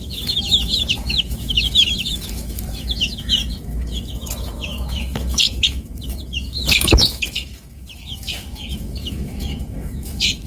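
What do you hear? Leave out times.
Young chicks peeping, a steady stream of short high cheeps. A few sharp knocks stand out.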